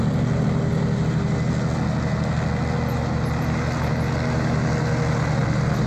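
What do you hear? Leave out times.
Stiga Park front-deck ride-on mower's engine running steadily as it mows.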